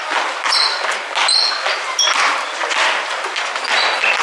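A basketball dribbled on a hardwood gym floor, each bounce a sharp thud echoing in the hall, coming about every two-thirds of a second. Short high squeaks of sneakers on the floor sound between the bounces.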